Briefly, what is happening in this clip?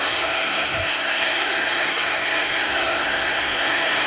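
Small handheld hair dryer running steadily on high, with a continuous rush of air and a constant motor hum, blowing wet acrylic paint outward across a canvas.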